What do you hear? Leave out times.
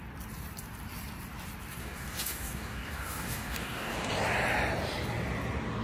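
Outdoor background noise: a steady low rumble.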